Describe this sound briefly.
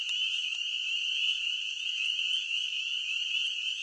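Full chorus of spring peepers: many frogs calling at once in a steady, high-pitched wall of overlapping peeps. A few faint clicks are heard here and there.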